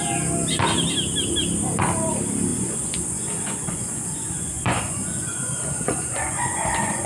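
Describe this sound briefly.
Basketball bouncing on an asphalt court.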